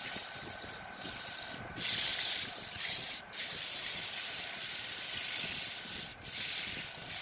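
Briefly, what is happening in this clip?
Sandpaper pressed against a wooden vase spinning on a lathe: a steady rushing hiss of abrasive on wood, with a faint steady tone underneath.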